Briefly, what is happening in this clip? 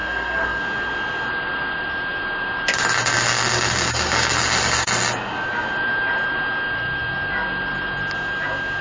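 MIG welder laying a short weld on the steel go-kart frame.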